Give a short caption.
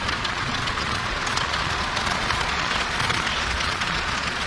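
HO-scale model trains running past on the layout: a steady rolling hiss of small metal wheels on rails, laced with fine rapid clicking. The trains are a red KiHa 40 diesel railcar and an EH200 electric locomotive with a long rake of green tank wagons.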